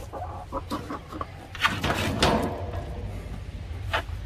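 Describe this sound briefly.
Domestic hens clucking quietly, with a few short clicks and knocks over a low steady rumble.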